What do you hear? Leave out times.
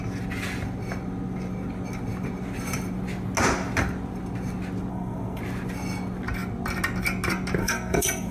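Hands handling a desk globe on its metal meridian ring.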